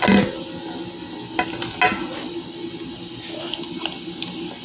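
Light clicks and knocks of a hard plastic toy doll being handled: one louder knock near the start, two softer ones about two seconds in, then a few faint ticks.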